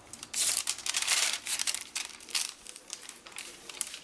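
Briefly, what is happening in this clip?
A sheet of paper crinkling and rustling as it is handled and flapped, in several bursts.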